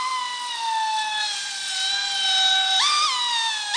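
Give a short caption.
Pneumatic hand tool running off its air hose.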